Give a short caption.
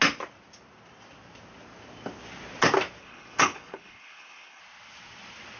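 A file-sharpened hand axe, a reshaped 3.5 lb felling-axe head on an ash handle, chopping into a very dry, seasoned piece of Osage orange on a chopping block. About a dozen sharp strikes come at irregular intervals, some close together in pairs.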